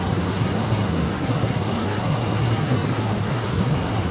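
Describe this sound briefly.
Steady cabin noise inside an Airbus A319 airliner descending on approach: an even rush of engines and airflow with a low hum underneath.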